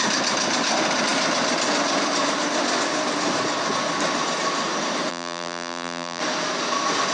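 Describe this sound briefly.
Belt-driven hammer mill wood chipper with its electric motor running.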